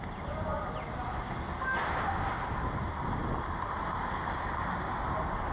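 Steady urban street noise, mostly a low rumble of traffic with no distinct events.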